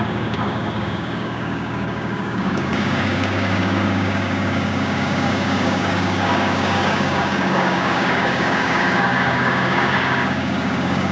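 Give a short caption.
Cummins 220 diesel engine of a four-axle truck-mounted Lima Model 65-T shovel's carrier, running as the heavy machine drives slowly along a dirt road.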